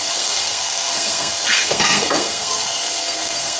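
Chicken pieces with onion and capsicum sizzling steadily in a metal wok over a gas flame. A spoon scrapes and knocks against the pan a couple of times about two seconds in.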